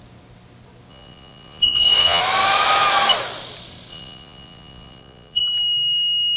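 Rackmount router's small chassis fans spin up with a rush at power-on, with a short high beep, then spin back down and stop. About five seconds in, the motherboard speaker starts one continuous, steady high-pitched beep: the board 'screaming', which the builder takes for the board dying.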